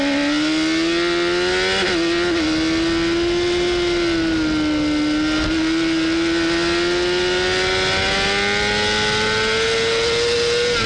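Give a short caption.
Honda CBR600RR's inline-four engine running hard at high revs on track, its note sagging and climbing through the corners.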